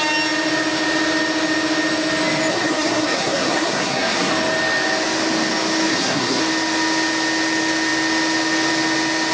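CNC machining centre running as it machines wooden stair treads: a steady high whine over a loud, even rushing hiss.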